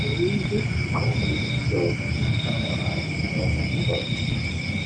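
Insects trilling: one high trill holds steady, while another higher one comes in pulses of about a second. Faint distant voices murmur underneath.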